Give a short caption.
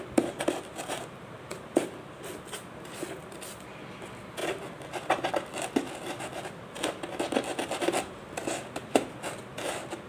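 Solid mothball cakes being crushed and crumbled between the fingers: irregular clusters of crunching cracks and gritty scraping.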